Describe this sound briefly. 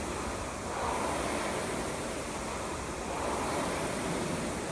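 Concept2 air-resistance rowing machine in steady use.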